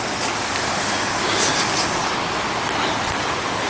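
Steady rushing of a creek in flood, fast muddy water running over its banks.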